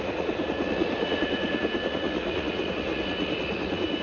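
Helicopter rotor chop: a fast, even pulsing over a steady turbine whine.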